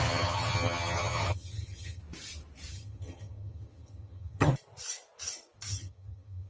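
Electric orbital sheet sander running steadily, cutting off about one and a half seconds in. Later, a few short scraping strokes of a metal putty knife worked across a small piece.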